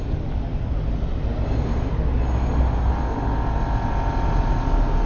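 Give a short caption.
City street traffic at an intersection: cars running and passing, with a steady low rumble.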